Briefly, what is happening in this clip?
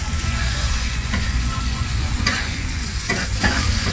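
Chopped meat and chorizo sizzling on a hot flat steel taco griddle, with a knife blade scraping and tapping on the steel now and then as it is turned and chopped.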